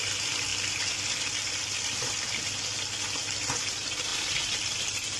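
Skin-on salmon fillets sizzling in hot oil in a frying pan: a steady, even hiss.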